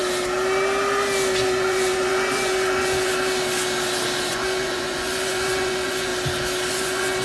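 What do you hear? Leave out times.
Vacuum cleaner running steadily, its nozzle sucking dirt from old car floor carpet. Its motor whine wavers slightly in pitch, with crackling now and then as debris goes up the hose.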